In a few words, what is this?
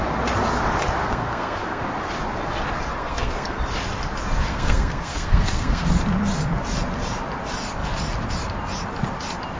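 spray can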